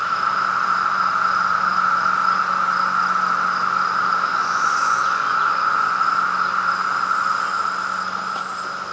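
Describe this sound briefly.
A chorus of 17-year periodical cicadas.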